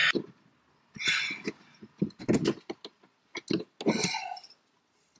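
Intermittent hand-work sounds from fitting a fuel line to a van's fuel tank: short rustles and a series of sharp clicks and taps, with gaps of quiet between them.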